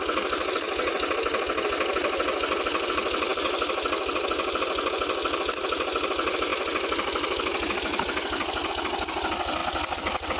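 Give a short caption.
Diesel engine of a New Holland TT55 tractor idling steadily.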